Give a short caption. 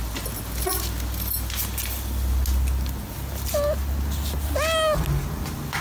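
Young orange tabby cat meowing.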